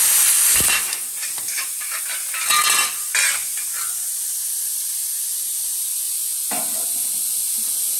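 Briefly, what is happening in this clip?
Hand-held plasma cutter slicing through a rusty sheet-steel air-cleaner base, hissing. It starts with several short stop-start cuts.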